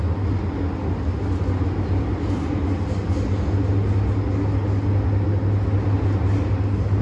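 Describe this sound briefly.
Cabin noise of an MTR M-train running through a tunnel: a steady low rumble with several held tones from the running gear, growing slightly louder.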